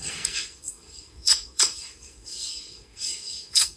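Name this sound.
kissing sounds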